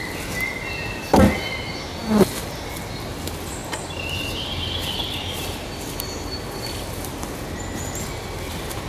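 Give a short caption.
Dead wooden poles and branches knocking and clattering as they are broken, dragged and dropped: about eight sharp irregular knocks. Birds chirp in the background.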